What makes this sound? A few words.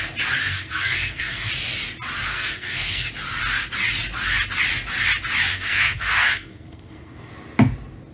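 lint roller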